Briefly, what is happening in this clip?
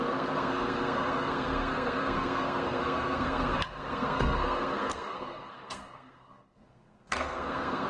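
Milling machine spindle running steadily as a twist drill bores holes in an aluminium plate.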